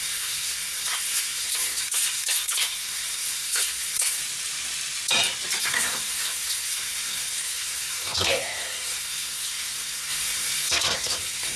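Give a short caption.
Hiroshima-style okonomiyaki sizzling steadily in a pan, with scattered clicks and knocks of a utensil against the pan.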